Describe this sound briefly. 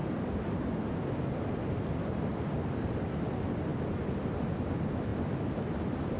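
Small waterfall on a creek pouring over rocks into a rock pool: a steady, unbroken rush of falling water.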